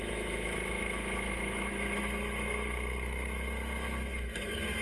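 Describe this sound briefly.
Motorcycle engine of a sidecar outfit running steadily under way.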